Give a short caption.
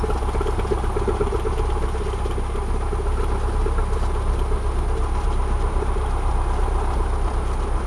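Cessna 172R's four-cylinder Lycoming engine running steadily at low taxi power, heard from inside the cockpit.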